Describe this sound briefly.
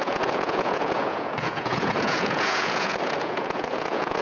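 Professional fireworks display: aerial shells bursting and crackling densely, many reports running together without a break.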